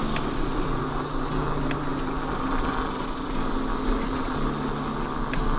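Vehicle driving slowly on a paved road: a steady low engine hum with road noise.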